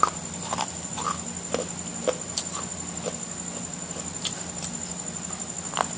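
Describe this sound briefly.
A person eating: irregular wet chewing clicks and soft crunches of burger and fries, over a steady low background hum.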